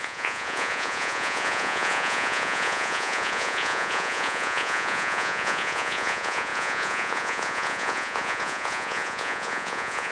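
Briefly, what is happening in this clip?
Audience applauding.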